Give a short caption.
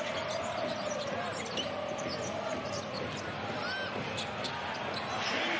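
Arena game sound of a basketball being dribbled on a hardwood court, with short high sneaker squeaks and a murmuring crowd.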